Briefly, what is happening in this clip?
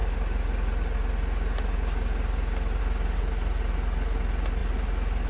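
Mitsubishi Fuso 4M50 four-cylinder common-rail turbodiesel idling steadily, an even low drone with no change in speed.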